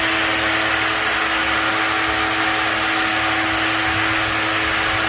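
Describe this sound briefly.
A small motor running steadily: an even hiss with a constant hum under it, unchanging throughout.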